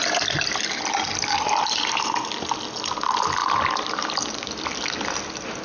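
Green tea poured from a pitcher into a glass over mint ice cubes: splashing and gurgling liquid with many sharp little clicks and crackles from the ice. The pour tails off about five seconds in.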